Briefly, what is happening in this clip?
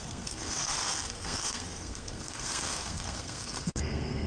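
Omelette frying in a nonstick pan: several short bursts of sizzling hiss as a spatula folds it over with cheese inside.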